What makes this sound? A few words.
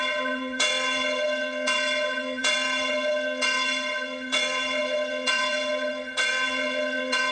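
church bell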